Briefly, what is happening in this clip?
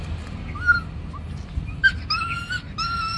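Puppy whining during rough play.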